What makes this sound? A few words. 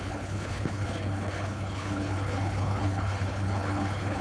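machine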